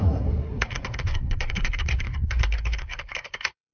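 Rapid keyboard-typing clicks, a dense irregular run starting about a second in and stopping abruptly shortly before the end, over the low rumble of a boom fading away.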